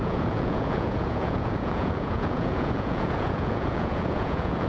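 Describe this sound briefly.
Steady rush of wind and tyre noise from a vehicle cruising at highway speed.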